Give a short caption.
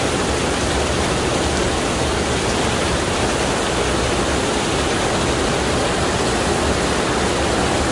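Heavy rain falling steadily onto a paved courtyard and splashing into standing water, with runoff pouring off the edge of an overhead roof.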